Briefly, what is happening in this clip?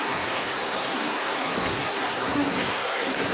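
Shallow stream running over rocks.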